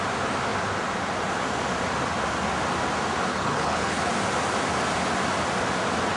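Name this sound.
noise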